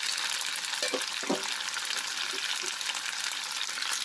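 Chicken pieces and fried potato cubes sizzling in hot oil in a non-stick frying pan: a steady crackling hiss. A brief scrape about one and a half seconds in.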